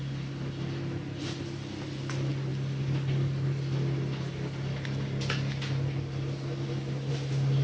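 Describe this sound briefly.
Steady low mechanical hum with a few fainter overtones, growing a little louder.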